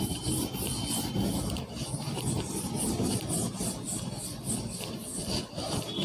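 A board duster rubbing chalk off a chalkboard in quick back-and-forth strokes, about three a second.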